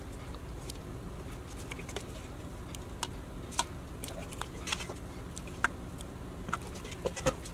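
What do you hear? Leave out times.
Metal serving spoon clinking and scraping against a stainless steel mixing bowl as dressed salad is scooped out, with soft rustling of leaves. The clicks are sharp and irregular, over a steady low hiss.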